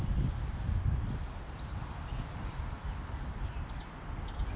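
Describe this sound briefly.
Small birds chirping with short, quick calls, over gusty wind buffeting the microphone in uneven low rumbles.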